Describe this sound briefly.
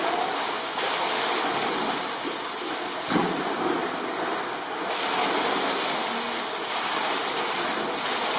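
Steady rush of running water from the polar bear enclosure's pool.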